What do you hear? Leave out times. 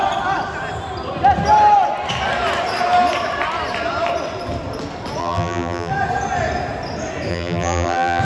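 Basketball being dribbled and bounced on a hardwood gym floor during a game, with voices from players and spectators, all carrying in a large gym.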